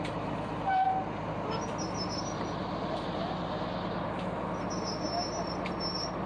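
Diesel engine of a mobile crane running steadily with a low hum. A single short, loud, high-pitched toot sounds about a second in.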